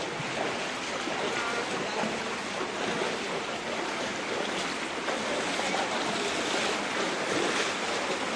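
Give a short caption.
Steady rushing of fast-flowing floodwater running through a flooded street.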